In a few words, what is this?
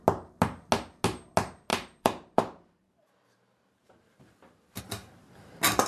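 hammer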